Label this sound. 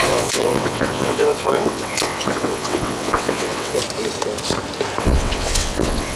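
voices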